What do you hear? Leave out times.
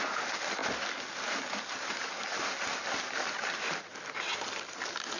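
Shredded magazine paper packing rustling and crinkling in a cardboard box as a hand digs through it, with many small crackles.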